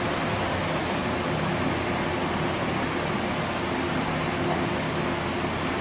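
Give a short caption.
Pedestal electric fan running close by: a steady rush of air with a low, even motor hum underneath.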